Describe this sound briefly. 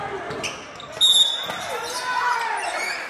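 Basketball game sound in a gym: a basketball dribbled on the hardwood court amid indistinct voices from players and the crowd.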